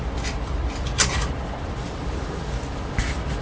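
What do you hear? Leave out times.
Scattered clicks, taps and light knocks of hands handling and fitting the plastic and metal parts of a small airbrush compressor's head and fan housing during reassembly, over a faint steady low hum.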